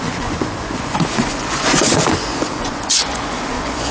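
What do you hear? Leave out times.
Handling noises on the wooden case of an antique hand-crank sewing machine: scattered light clicks and taps, short rubbing scrapes, and a few sharper knocks.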